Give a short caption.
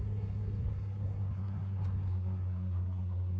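1975 Plymouth Duster's slant-six engine heard from inside the cabin, running under throttle.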